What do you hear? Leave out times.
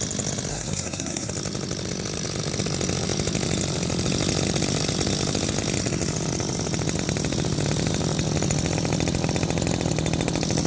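Small two-stroke engine of a Maruyama 32cc brush cutter running steadily.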